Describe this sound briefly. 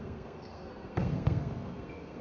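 Volleyballs being spiked and slapping onto the court during hitting practice.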